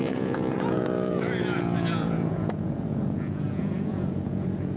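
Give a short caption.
Dirt-track racing motorcycles running hard, the engine pitch rising and falling as the riders go through the turns.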